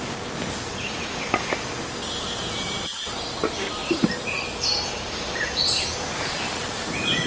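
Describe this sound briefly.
Outdoor ambience of many short bird chirps.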